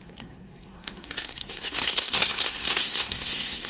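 Crinkling of a small plastic bag of resin diamond-painting drills being handled, starting about one and a half seconds in and lasting until near the end.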